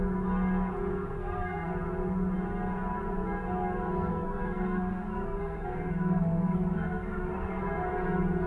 Tura St, Jerusalem, Israel - Cave at Bloomfield park
Cave at Bloomfield park
Church bells